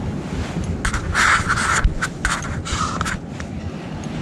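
Spinning reel cranked by hand to wind in line: a scratchy whirring in several short spells, starting about a second in and lasting a little over two seconds.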